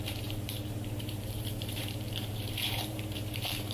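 Foil wrapper of a Mosaic basketball card pack being torn open and crinkled by hand: scattered small crackles, thickest about three seconds in and again near the end, over a steady low hum.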